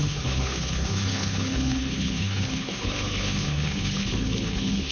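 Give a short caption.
Chopped bottle gourd frying in hot oil in a metal pan on a wood fire, with a spatula stirring.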